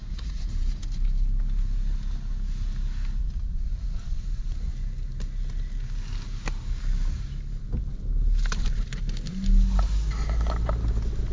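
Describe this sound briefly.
Car driving over rough desert ground, heard from inside the cabin: a steady low rumble of engine and tyres.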